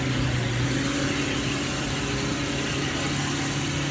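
Off-road Jeep's engine held at steady high revs as it churns through deep mud, its spinning wheels throwing up mud and water with a continuous splashing hiss.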